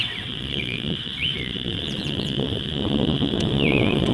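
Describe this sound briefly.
A chorus of many short, high, rising chirps from small animals over a steady high-pitched hum.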